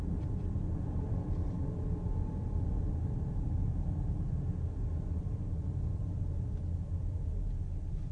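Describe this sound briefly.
Interior cabin noise of a Volvo XC90 D5 on the move: a steady low rumble of tyres and its four-cylinder twin-turbo diesel at cruising speed.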